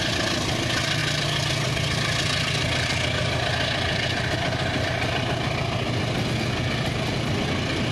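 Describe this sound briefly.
Diesel locomotive engine running loud under power as it pulls a commuter train out of the station, its engine note rising and falling slightly.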